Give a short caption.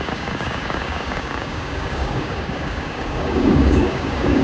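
Passenger train running at speed, heard from inside the carriage.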